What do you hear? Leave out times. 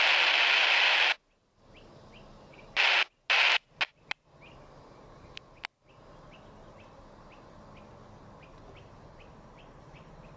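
Approaching diesel freight locomotives: a low engine rumble that grows slowly louder.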